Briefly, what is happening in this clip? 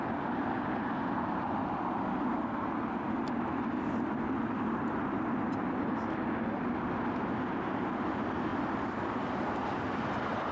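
Steady, unchanging roar of distant engines, an even din with no single vehicle or aircraft swelling and fading past.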